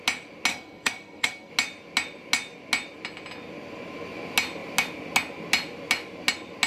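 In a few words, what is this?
forging hammer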